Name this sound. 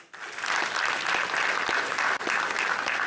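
applause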